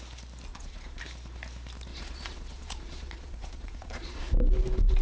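Close-miked eating sounds: soft chewing and mouth clicks. About four seconds in, a sudden loud, low sound with a steady pitch lasts under a second.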